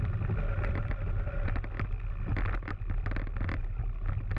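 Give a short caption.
Wind buffeting the microphone of a riding mountain biker's camera, a steady loud rumble, with many sharp knocks and rattles from the bike over rough ground.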